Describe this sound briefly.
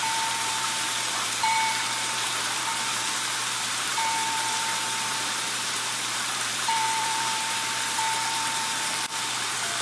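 Water from a small rock waterfall splashing steadily into a garden pond. A high held tone comes and goes several times over it.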